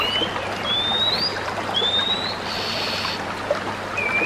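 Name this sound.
magpie-robin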